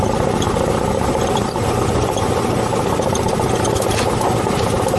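Cessna 172's single piston engine running steadily at low power during the landing rollout, heard from inside the cockpit.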